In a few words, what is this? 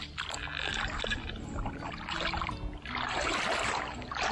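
water splashing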